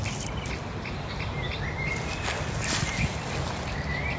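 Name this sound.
bud caps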